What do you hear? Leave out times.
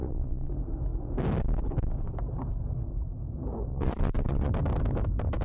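Car crash heard from an in-car dash camera.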